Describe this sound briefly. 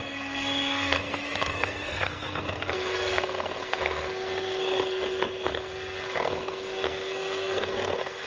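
Corded electric hand mixer running steadily, its twin wire beaters whisking a thin mixture of milk, egg whites and vanilla into froth.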